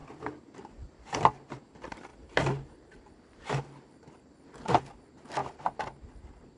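Repeated hard strikes, about seven of them at roughly one a second, each a sharp knock with a short dull thud under it.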